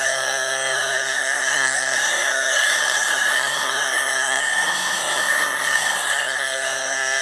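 Andis electric clippers running with a steady buzz, clipping a miniature schnauzer's coat short.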